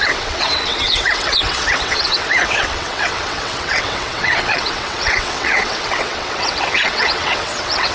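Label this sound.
stork chick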